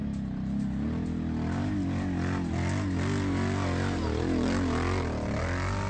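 Quad bike (ATV) engines running under load on a dirt hill climb, the revs rising and falling over a steady low engine drone.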